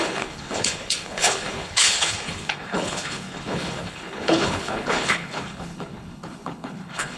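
Footsteps scuffing along a tunnel floor, uneven, about two a second, with a louder knock about one and a half seconds in.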